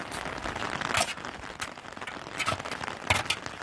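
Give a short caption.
Rain pattering steadily on a plastic sheet, with irregular sharp knocks and scrapes of a shovel digging into wet mud and stones.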